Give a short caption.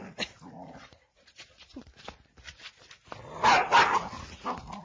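A dog barking and snarling as it fights a hen.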